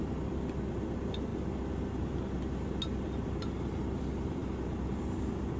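Semi truck's diesel engine running with a steady low hum inside the cab, with a few faint clicks as a plastic spoon scrapes and taps the inside of the crock pot.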